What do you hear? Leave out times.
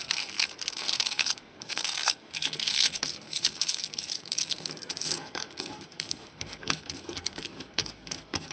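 Aluminium kitchen foil crinkling and tearing in irregular bursts as it is folded tight by hand around a gasket washer.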